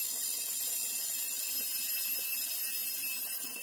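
A shower of small pearl beads falling onto glass dishes, making a loud, steady, dense high hiss of countless tiny clicks.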